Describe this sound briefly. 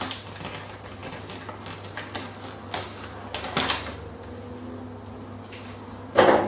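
Scissors snipping open a plastic stand-up pouch of dishwasher capsules.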